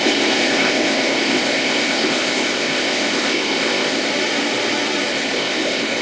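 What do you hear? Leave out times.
Steady hiss of background noise.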